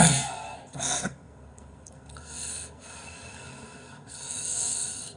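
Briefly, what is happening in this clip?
Ramen noodles being slurped from a bowl in a series of sucking pulls, about six in all.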